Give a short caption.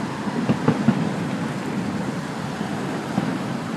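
Distant fireworks going off out of sight, heard as dull thunder-like booms.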